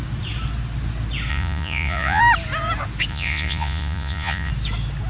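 Rhesus macaque giving a few short, arching coo calls that rise and then fall in pitch, the loudest about two seconds in, over a steady low background noise.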